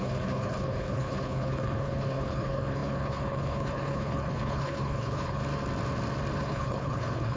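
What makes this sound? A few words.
snowmobile engine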